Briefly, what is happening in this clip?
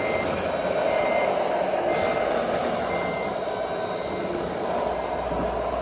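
Radio-controlled model construction machines running steadily.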